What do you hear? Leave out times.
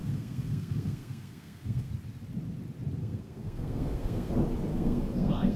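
Thunder rumbling with rain falling.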